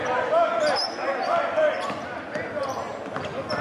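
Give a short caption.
Basketball dribbled on a hardwood court in a large gym, the bounces repeating all through, under a continuous mix of voices from players and spectators.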